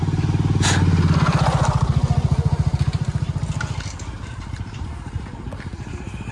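Motorcycle engine running close by, a steady low pulse that grows louder to about one and a half seconds in and then fades. A short crackle sounds about half a second in.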